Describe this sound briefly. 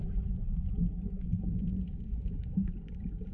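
Underwater sound picked up by a submerged camera.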